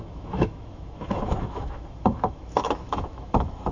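Handling noise: a series of short clicks and knocks as a small anchor and a retractable dog leash are picked up and moved about inside a plastic kayak.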